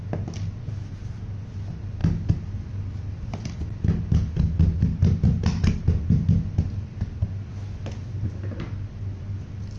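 Gloved palms patting and pressing a large ball of dough flat on a table, a single knock and then a run of quick, even pats at about five a second for some three seconds, over a steady low hum.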